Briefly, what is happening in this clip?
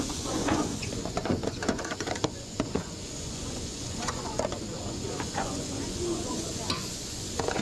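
Food sizzling in a hot pan, with a steady hiss, while a utensil stirs it, clinking and scraping against the pan many times.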